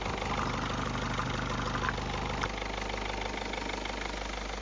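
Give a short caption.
Mercedes-Benz OM611 2.2 CDI four-cylinder diesel engine idling steadily.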